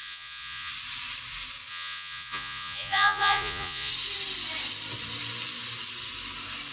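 Green peppers and tomato slices sizzling steadily on a hot electric sac griddle, being turned and pressed with a wooden spatula; a single sharp click about two seconds in.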